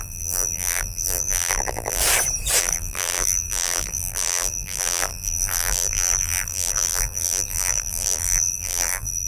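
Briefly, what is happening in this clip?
Night insects: a steady high cricket trill.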